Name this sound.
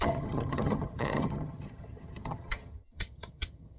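clicking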